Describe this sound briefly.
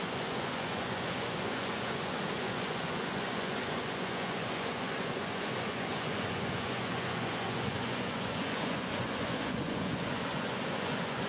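South Platte River in flood, fast, high brown water rushing and breaking over whitewater rapids in a steady, loud, unbroken roar of water.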